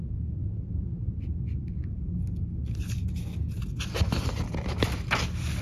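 Paper pages of a printed instruction booklet being turned by hand: a few light ticks, then about three seconds of rustling as a page is flipped over.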